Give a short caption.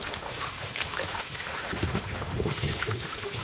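Kayak paddle strokes: the blade dipping and pulling through the water, with irregular splashes and trickling drips.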